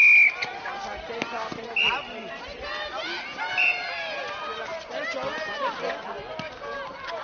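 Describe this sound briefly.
Netball umpire's whistle giving short blasts.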